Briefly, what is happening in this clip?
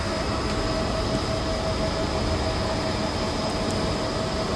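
Steady mechanical hum with a constant whine, running without change.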